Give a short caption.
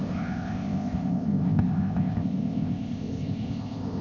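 Engines of several small race cars running hard on a dirt track, a loud, steady drone of overlapping engines whose pitch rises and falls as they rev.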